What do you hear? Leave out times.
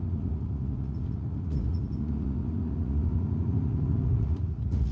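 City bus heard from inside the cabin while driving: a steady low engine and road rumble, the engine note gliding up and down a few times as the bus speeds up and slows.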